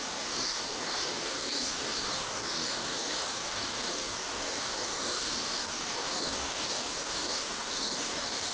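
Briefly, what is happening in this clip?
Small forest waterfall splashing steadily into a pool. Insects call above it in rapid, evenly repeated pulses that swell and fade in spells.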